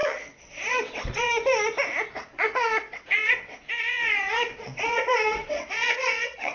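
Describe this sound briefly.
An eight-month-old baby laughing and squealing in repeated high, warbling runs.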